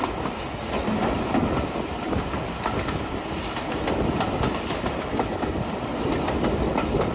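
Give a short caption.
Passenger train hauled by a Class 52 'Western' diesel-hydraulic locomotive running at speed, heard from an open window of the leading coach. Continuous rail running noise, with the wheels clicking over the track again and again.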